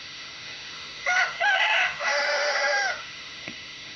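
A rooster crowing once: two short notes, then a long held note that drops away at its end.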